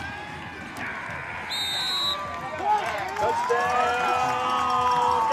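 Crowd and players cheering and shouting after a touchdown, many voices overlapping and growing louder about a second in, with one long rising-then-falling yell. A brief high whistle sounds just before two seconds in.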